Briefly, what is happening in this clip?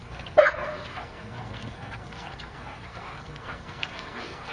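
Dogs barking during rough play.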